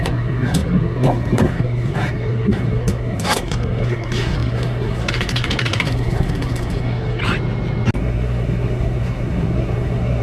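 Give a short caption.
Small dog playing on a hard floor and rugs.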